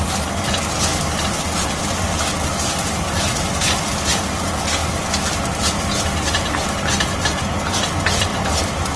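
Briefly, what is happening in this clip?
Wooden spatula stirring and scraping fried rice with prawns around a stainless steel wok, over a frying sizzle and a steady low hum.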